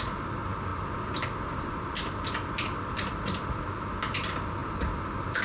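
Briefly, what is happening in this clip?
Keystrokes on a computer terminal keyboard as a password is typed: about fifteen irregular clicks.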